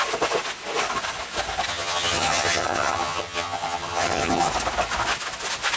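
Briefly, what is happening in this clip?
A small wooden block rubbing back and forth across a sheet of wood veneer, with the thin sheet rustling as it is handled.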